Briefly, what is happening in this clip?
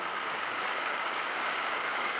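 Steady wind rush and road noise over a helmet-mounted action camera's microphone on a motorcycle at road speed.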